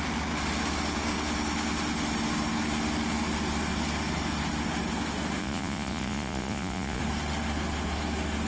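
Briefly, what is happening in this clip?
Diesel multiple-unit railcar engine running steadily at low revs: an even, deep idling hum that does not change.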